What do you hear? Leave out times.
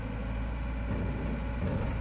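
Diesel engine of a Hyundai 140LC-7 crawler excavator running steadily.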